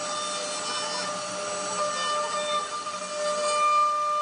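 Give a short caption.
CNC router spindle whining steadily while its bit carves a relief pattern into a wooden board, with the rough rasp of the cutter in the wood underneath.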